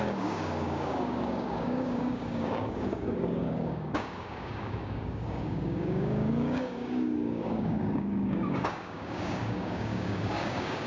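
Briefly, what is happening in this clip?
Several muscle cars driving past one after another, each engine revving up and falling away in turn, with a few sharp pops.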